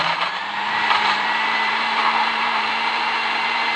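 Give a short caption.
Electric countertop blender grinding a thick spice paste.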